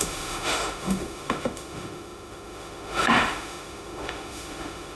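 A blacksmith's hammer knocking once on the anvil about three seconds in, with a short ring after it. A few faint light taps come in the first two seconds.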